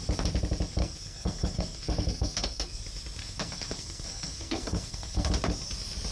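Paintball guns firing in rapid bursts of sharp pops, with paintballs smacking nearby, over a steady hiss.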